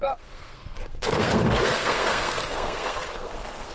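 Cold lake water splashing hard about a second in, as a person plunges in for an ice bath, then churning and splashing on.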